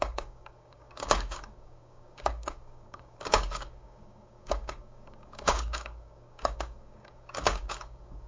Sound effects > Objects / House appliances
A Rock Em' Sock Em' robot jaw being punched.